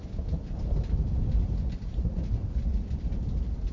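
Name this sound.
telephone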